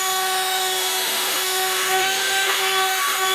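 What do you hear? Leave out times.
Random orbital sander running steadily while sanding a hickory hammer handle: a steady motor whine with the rasp of the pad on the wood, and a single brief knock late on.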